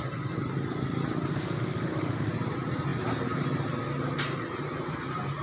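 Street traffic: motorcycle engines running steadily, with a few faint short ticks.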